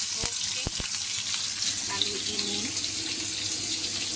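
Fish and spring onions frying in oil in a pan: a steady sizzle, with a few light knocks in the first second.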